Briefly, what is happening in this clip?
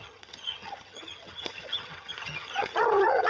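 A pack of hounds baying and barking at a tree, many voices overlapping: tree barking, the sign that the hounds have a bear treed.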